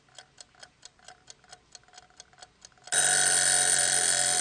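Clock ticking at about four to five ticks a second, then an alarm clock ringing loudly for about a second and a half before cutting off suddenly.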